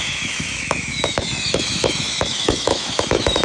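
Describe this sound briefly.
Aerial fireworks going off in quick succession: many sharp bangs and crackles.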